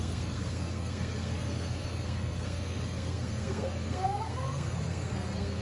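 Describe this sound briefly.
Haas VF-2SS machining center running a spindle test program, with a steady low hum.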